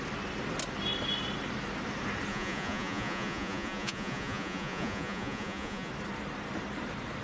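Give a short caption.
A car running, with road and traffic noise.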